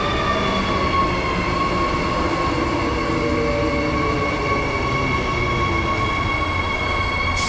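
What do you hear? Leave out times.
Transperth electric multiple-unit train passing along the platform.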